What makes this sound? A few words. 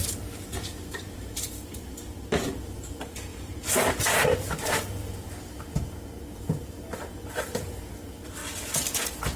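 dough kneading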